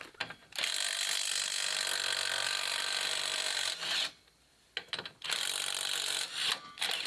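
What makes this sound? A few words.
impact wrench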